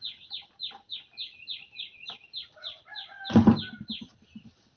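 A bird calling a quick run of short, high, falling notes, about four a second for some four seconds. A loud knock comes about three and a half seconds in.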